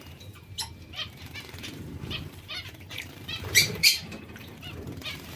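Finches bathing in a metal water bowl: wing flutters and splashing, with two louder flurries about three and a half seconds in, amid short chirping calls.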